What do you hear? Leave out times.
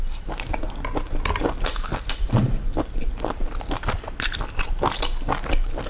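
Close-miked biting and chewing of fried food taken off wooden skewers, with many irregular crisp crunches and wet mouth sounds.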